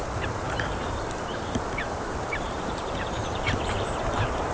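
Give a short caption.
Steady rushing of wind on the nest microphone, with short, high, rising bird chirps scattered through it.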